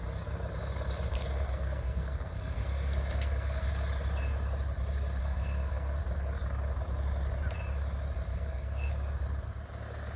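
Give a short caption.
A steady, low engine rumble heard from a distance, with a few faint clicks.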